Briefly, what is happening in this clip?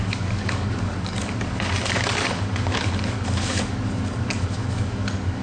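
Whataburger paper bag being unrolled and opened.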